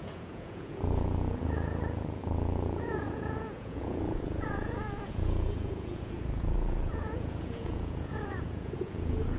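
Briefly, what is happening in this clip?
Cats calling during mating.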